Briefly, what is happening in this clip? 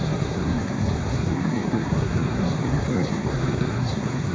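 Outdoor field ambience: a steady low rumble with scattered short bird chirps and a thin, steady high-pitched tone throughout.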